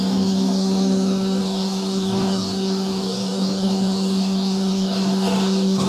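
Spindle of a Haas UMC 750 SS five-axis CNC mill running a 1/8-inch ball end mill, a steady hum with a higher overtone and a light hiss, as the tool rasters over a small aluminium part. A brief click comes near the end.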